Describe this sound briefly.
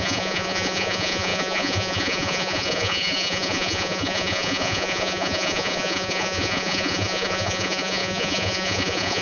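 Garden pond fountain: water splashing steadily from a spout into a basin and trickling over rocks into the pond.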